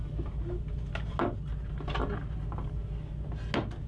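Wooden parts of an upright piano knocking and rubbing as its keyboard section is closed up to turn it into a bed: two sharp knocks, about one and a half seconds in and again near the end, with softer handling between, over a steady low hum.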